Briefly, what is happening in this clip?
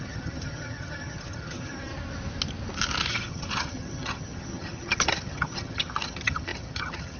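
Hands cracking and peeling the shells of grilled crayfish: irregular sharp crunches and snaps, with some chewing.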